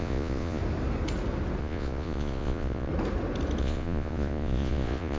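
City street ambience heard on foot: a steady low rumble of traffic, with a few scattered light clicks.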